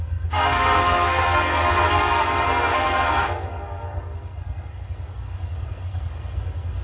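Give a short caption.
A BNSF diesel locomotive sounds its multi-chime air horn over the steady rumble of the approaching train's engines. The horn comes in four blasts: long, shorter, short, and a final long one, the pattern of the grade-crossing warning.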